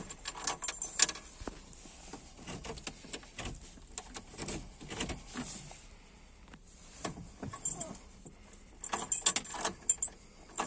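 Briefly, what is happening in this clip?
Irregular light metallic clicks and jangling, like small metal parts being handled.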